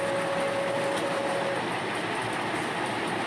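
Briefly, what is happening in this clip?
Steady mechanical rumbling noise with scattered light clicks.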